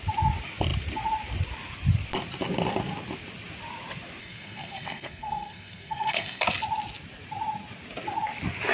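Loose potting soil poured into a black plastic nursery pot, with a crunching rustle loudest about six seconds in and a few sharp clicks of the pot being handled. A faint short high note repeats steadily behind it.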